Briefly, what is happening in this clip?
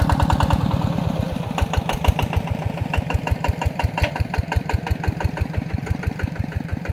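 Single-cylinder Yanmar TF120 diesel engine on a two-wheel walking tractor, running under load while plowing, with a rapid, even knock of firing strokes.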